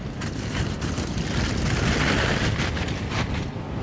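Aluminium foil crinkling and crackling as it is peeled open and pulled away, loudest about halfway through.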